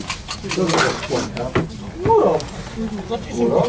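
A man laughing and people's voices, with a couple of sharp knocks about a second and two seconds in.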